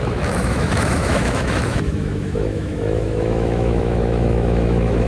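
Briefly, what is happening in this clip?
Honda PCX 150 scooter's single-cylinder engine running at steady revs while riding, mixed with wind rushing over the microphone.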